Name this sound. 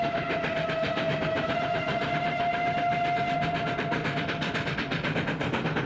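steam locomotive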